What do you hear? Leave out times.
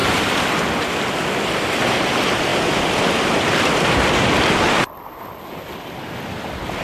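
Sea waves washing and surging around the rocks at the water's edge, with wind buffeting the microphone.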